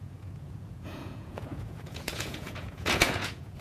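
Paper rustling as notebook pages and loose papers are handled on a desk: a few short rustles, the loudest about three seconds in.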